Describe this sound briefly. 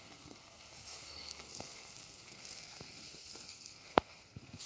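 A cast-iron kazan simmering on a wood-fired stove: a faint steady hiss broken by a few sharp, irregular crackles from the fire.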